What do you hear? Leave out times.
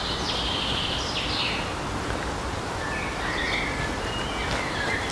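Woodland songbirds singing: short high chirping and warbling phrases over a steady outdoor hiss.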